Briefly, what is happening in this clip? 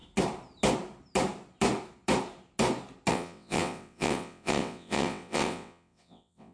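Hammer driving nails to fasten a corrugated metal roof sheet to its wooden frame.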